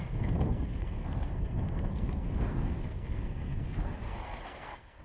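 Wind buffeting the microphone of a helmet-mounted camera as a downhill mountain bike rolls over gravel, with tyre crunch and the rattle of the bike. The noise drops away near the end as the bike comes to a stop.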